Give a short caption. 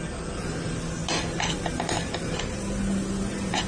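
A metal spoon clinking against a cocoa tin and a glass mixing bowl as cocoa powder is scooped and tipped in: scattered sharp clicks.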